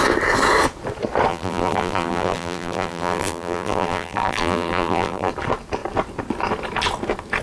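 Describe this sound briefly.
Close-miked eating of japchae sweet-potato glass noodles.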